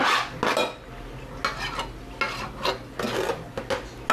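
Kitchen knife scraping minced garlic off a plastic cutting board into a glass bowl of mashed avocado: a string of short scrapes and taps, with a sharp ringing clink of the knife against the bowl near the end.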